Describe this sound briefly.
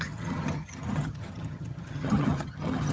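Skateboard wheels rolling back and forth on a wooden mini half-pipe: a low rumble that swells with each pass across the ramp, with occasional sharp knocks of the board and trucks against the ramp.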